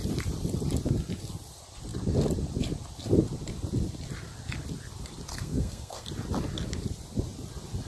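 A dog panting close to the microphone in irregular breathy bursts.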